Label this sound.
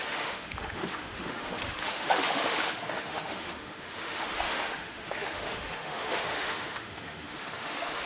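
wind and waves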